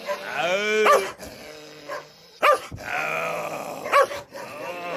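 Sarail hound barking and growling aggressively. A drawn-out snarling call comes in the first second, then two sharp barks with growling between them.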